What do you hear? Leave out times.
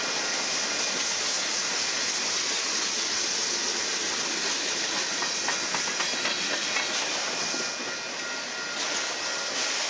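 Union Pacific manifest freight train's cars rolling past: a steady loud rumble of steel wheels on rail with clickety-clack over the rail joints.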